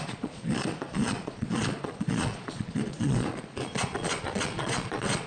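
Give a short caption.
Wood being abraded by hand.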